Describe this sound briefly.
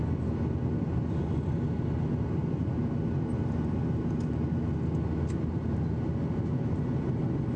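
Steady cabin noise of a Boeing 737-900ER climbing after takeoff, heard inside the cabin: a low, even rumble of its CFM56-7B27E turbofan engines and rushing air, with faint steady tones above it.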